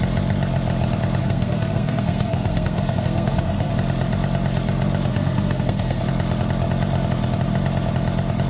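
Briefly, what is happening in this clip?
Poulan 2000 two-stroke chainsaw engine running after a carburetor rebuild.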